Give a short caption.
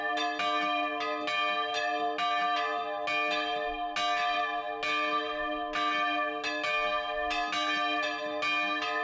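Two or more swinging church bells ringing together in a full peal, heard close up in the bell chamber. Clapper strikes follow one another without a fixed rhythm over a steady, sustained ringing.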